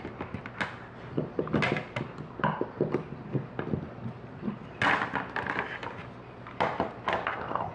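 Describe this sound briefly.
A dog gnawing a hard chew: irregular crunching clicks and knocks as the chew strikes a metal floor tray, some of them ringing briefly.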